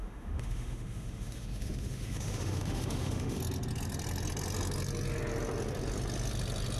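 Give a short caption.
Corvette C7 Z06's supercharged V8, fitted with a big cam and a Magnuson 2650 supercharger, accelerating hard and shifting, its revs rising and dropping again and again.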